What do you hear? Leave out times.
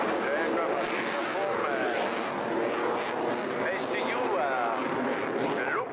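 Dassault Rafale jet fighter flying overhead, its twin Snecma M88-2 turbofan engines running loud and steady. A public-address commentator's voice runs over the jet noise.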